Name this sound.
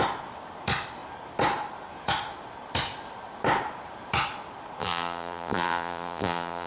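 knocking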